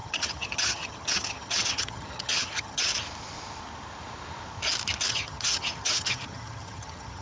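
Knife spine scraping down a ferrocerium rod (fire steel), each stroke a short sharp rasp: a run of about six quick strokes, a short pause, then about five more, sparking onto damp birch bark to light it.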